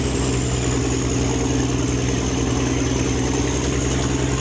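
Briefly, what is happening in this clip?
Boat engine running steadily, heard from on board, with a high thin whine over the engine note.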